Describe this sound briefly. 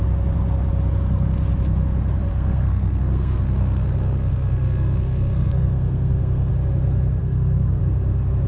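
Motor boat's engine running steadily under way, a loud, even low drone with a faint steady hum above it.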